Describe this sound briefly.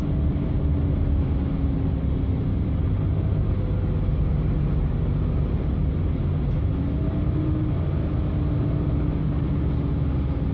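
Solaris Urbino 15 city bus's 9.2-litre DAF diesel engine running with a loud low rumble, heard from inside the bus.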